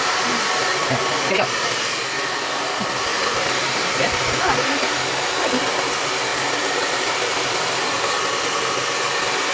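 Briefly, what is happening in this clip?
Handheld hair dryer blowing steadily on a freshly bathed dog's wet fur.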